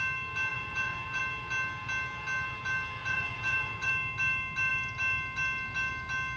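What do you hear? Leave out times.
Railroad grade-crossing warning bell ringing in rapid, evenly spaced strikes, over a steady low rumble.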